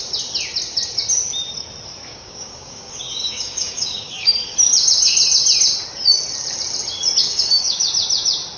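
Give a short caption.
Small birds chirping and trilling, many high calls overlapping, some as rapid buzzy trills and some as quick falling notes.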